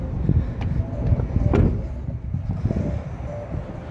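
Rear door of a 2011 GMC crew-cab pickup being shut: a single thump about two seconds in, over low outdoor background noise.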